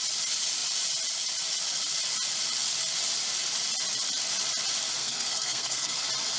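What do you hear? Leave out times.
Countertop blender running steadily at full speed, grinding dry puppy kibble pellets down to a powder. A loud, even whir with a rattling grind.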